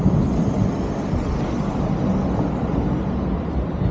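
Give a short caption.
Road traffic on a city street, a low steady rumble with a faint hum coming and going.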